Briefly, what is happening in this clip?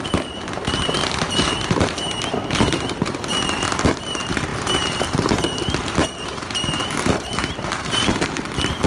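Fireworks going off in a dense series of bangs and crackles from aerial bursts and firecrackers.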